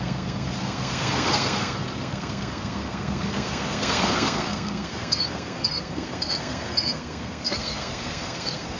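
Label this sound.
lake waves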